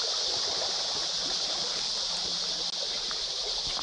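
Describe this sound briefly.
Loud, steady high-pitched buzzing of a cicada chorus, over creek water trickling and rippling past rocks.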